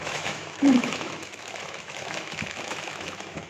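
Crunching of crispy crackers being chewed, a dense run of small crackles. A short hum of the voice comes about half a second in, and the thin plastic bag crinkles near the end.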